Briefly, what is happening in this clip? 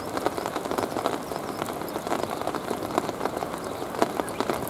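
Steady rain falling: an even hiss made of many small drop impacts, with no change in strength.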